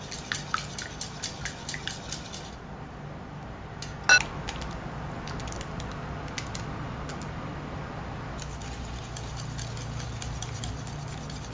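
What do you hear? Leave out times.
Wire balloon whisk beating eggs into a sugar-and-oil batter in a glass bowl, its wires making quick, irregular clicks and scrapes against the glass.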